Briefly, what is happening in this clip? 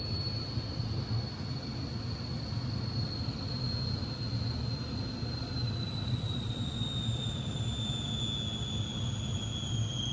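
Twin Turbomeca Marboré turbojets of a Morane-Saulnier MS.760 Paris, heard from inside the cockpit: a steady high whine over a low rumble.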